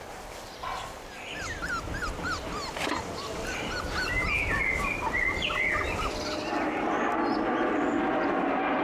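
A dog whining and whimpering in a run of short, pitched calls, with a single sharp clank about two and a half seconds in.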